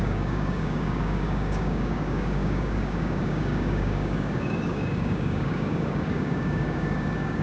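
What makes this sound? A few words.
factory machinery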